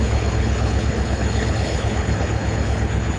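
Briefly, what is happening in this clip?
Freight train hauled by diesel-electric locomotives, the trailing one an EMD CLP-class streamliner, passing close by: heavy engine rumble and a fast steady clatter of wheels over the rail.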